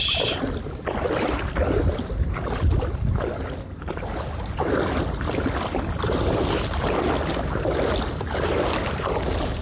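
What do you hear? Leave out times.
Wind rumbling on the microphone and water splashing as a hooked bluefish is fought on a light spinning rod and drawn in close.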